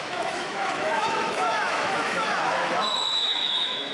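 Many overlapping voices of spectators and coaches, echoing in a large hall. A steady high tone starts about three seconds in and holds to the end.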